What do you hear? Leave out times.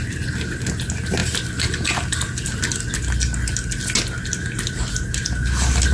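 Maltese dog licking and chewing soft, ripe persimmon flesh held in a hand: faint, irregular wet smacking and small clicks.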